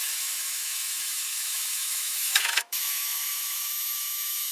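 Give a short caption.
Cordless drill boring into a rusty steel body panel.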